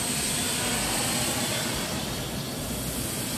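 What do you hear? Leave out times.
Multirotor drone's electric motors and propellers humming steadily as it hovers and moves slightly in the air, heard from the ground.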